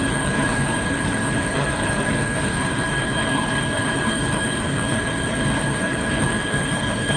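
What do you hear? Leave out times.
Helicopter in flight, heard from inside its cabin: the engine and rotors make a steady, unchanging noise with several constant high whining tones over it.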